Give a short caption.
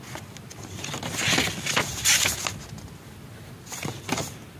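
Paper rustling and page flicks as a CD album booklet is handled, opened and its pages turned.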